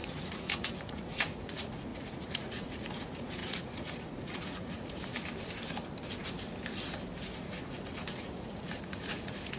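A sheet of origami paper being handled and folded, crinkling and rustling in short, irregular crackles.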